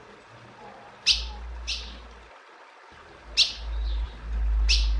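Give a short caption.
Female ultramarine grosbeak (azulão) calling.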